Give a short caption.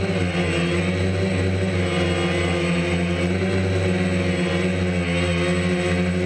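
DJI Phantom quadcopter's electric motors and propellers, heard up close from the drone itself: a loud, steady buzz made of several tones whose pitch wavers and shifts slightly as the motors adjust.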